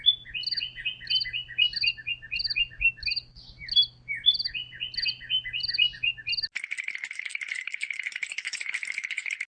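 Small bird chirping, a short phrase of falling chirps repeated about twice a second over a low hum. Nearly seven seconds in, the chirping gives way to a steady, rapid buzzing rattle that stops just before the end.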